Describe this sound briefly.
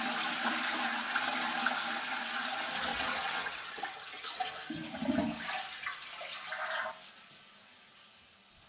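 Toilet flushing.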